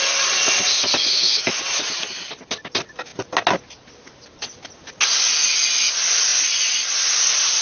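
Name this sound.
hiss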